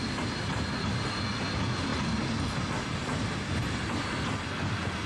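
Passenger coaches of a long train rolling past close by, a steady loud noise of wheels running on the rails.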